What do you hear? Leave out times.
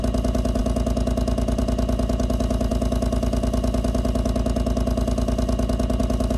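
A loud pump running steadily, heard close up by a microphone inside the same box: an even, unchanging hum with a rapid fine pulse.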